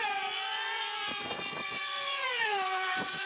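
Several radio-controlled F400 pylon-racing model aircraft running at full throttle with small glow engines screaming, the pitch dropping sharply twice as planes sweep past and rising again near the end.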